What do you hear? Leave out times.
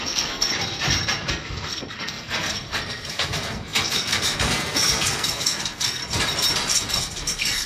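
Empty hay wagon with a steel-framed rack and wooden floor rattling and clattering steadily as a draft-horse team pulls it over a rough farm track and field.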